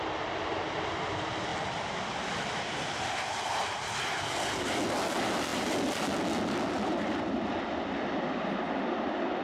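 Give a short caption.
Avro Vulcan's four Olympus turbojets at full power on takeoff and climb-out.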